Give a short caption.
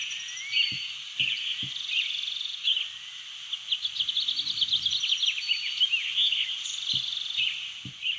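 Nature-sound background track: a dense chorus of small animal chirps, trills and short rising calls.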